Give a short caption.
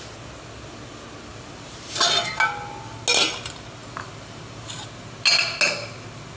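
Washed dishes clinking and clattering as they are picked up and set down one after another: glass jugs, steel cutlery and stacked ceramic plates and glass bowls knocking together in irregular clinks, sometimes several in quick succession, over a faint steady hum.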